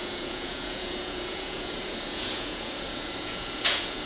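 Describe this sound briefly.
Steady hum of building ventilation machinery.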